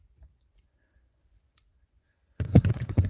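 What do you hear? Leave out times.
Pliers and a screwdriver clicking and knocking against plastic trim and the hood-release cable under a car's dashboard, as the binding cable is gripped and pulled.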